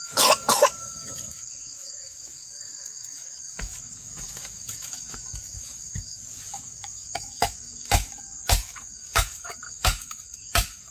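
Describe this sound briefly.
Steady high insect drone with faint hen clucks.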